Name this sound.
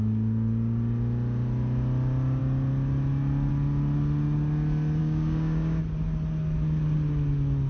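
car engine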